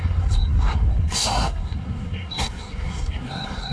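Wind buffeting the microphone in open ground: a gusty low rumble that eases after about a second and a half, with a couple of brief rustles.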